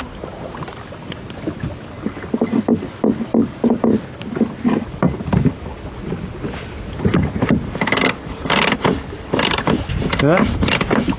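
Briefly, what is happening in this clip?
Harken two-speed sailing winch being reassembled by hand: metal and plastic parts knock and click as the drum goes back onto its base.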